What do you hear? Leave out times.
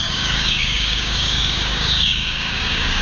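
Go-kart running at race pace, heard from a camera mounted on the kart: a steady drone with a high whine that rises and falls through the corners.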